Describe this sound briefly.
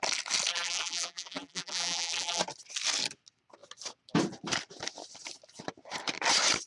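Plastic shrink wrap being torn and crumpled off sealed boxes of trading cards: irregular crinkling rips with sharp crackles, broken by short pauses.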